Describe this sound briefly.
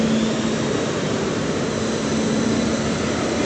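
Manila LRT Line 1 light-rail train pulling out of the platform and running past.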